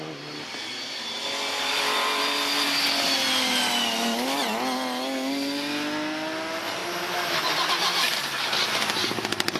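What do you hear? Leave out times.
Rally cars driven hard on a tarmac stage, engines repeatedly revving up through the gears and dropping back on the lift. The cars include a Mitsubishi Lancer Evolution and a BMW 3 Series coupe.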